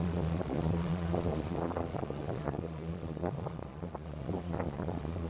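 A ferry's engines running with a steady low drone, with strong wind gusting and buffeting on the microphone and the rush of the churning wake.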